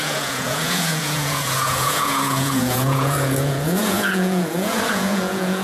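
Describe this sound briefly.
Small competition hatchback's engine driven hard at high revs.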